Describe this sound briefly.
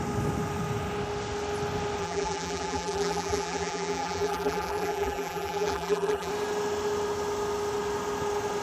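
A vehicle driving on a road: a steady engine and drivetrain drone with a held whine that slowly rises a little in pitch, over road noise.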